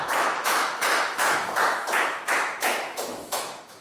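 Teacher and class clapping together in a steady rhythm, about three claps a second, growing quieter toward the end.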